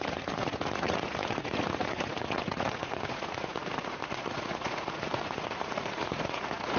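Steady rain pattering on a tent, heard from inside: a dense, even run of small drop hits.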